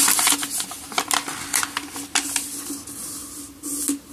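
Double-sided origami paper being handled and creased: a run of light paper crackles and taps as the sheet is folded and turned over, busiest in the first two and a half seconds, with one more crackle about four seconds in.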